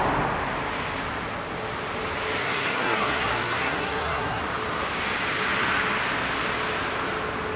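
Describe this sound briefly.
Boeing 737 MAX 8 taxiing with its CFM LEAP-1B jet engines at idle: a steady engine whine over a rushing noise that rises and falls in slow waves.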